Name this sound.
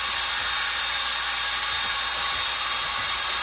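drill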